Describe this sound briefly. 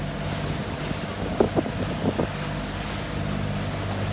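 A sailing catamaran's engine running at a steady hum under way, with wind and waves rushing past.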